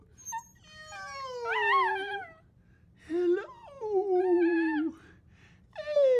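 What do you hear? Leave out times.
Schipperke dog howling when asked to sing.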